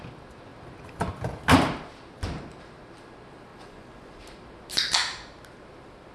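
A few sharp knocks and taps, the loudest about one and a half seconds in, then a short rustling swish about four and a half seconds in, as a length of copper-nickel brake line tubing is handled and bent by hand.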